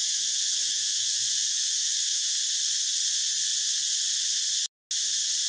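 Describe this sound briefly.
Steady, loud chorus of forest insects.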